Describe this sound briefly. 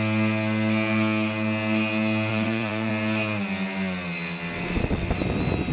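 Electric motors and propellers of a small radio-controlled aircraft carrying the camera.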